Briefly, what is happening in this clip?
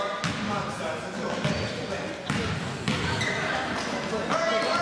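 Voices of players and spectators calling out across a gymnasium, with a basketball bouncing a few times on the hardwood floor.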